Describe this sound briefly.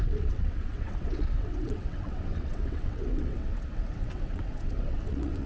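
Feral pigeons cooing.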